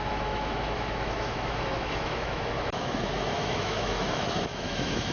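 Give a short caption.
Scania UNVI Urbis 2.5 DD CNG double-decker bus running, heard inside on the upper deck: a steady low hum with a faint whine that rises slowly in pitch as the bus picks up speed.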